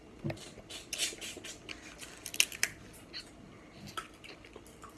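Scattered sharp clicks and crackles of seafood-boil food and snow crab being picked at by hand and eaten close to the microphone, with a quick cluster of louder cracks about two and a half seconds in.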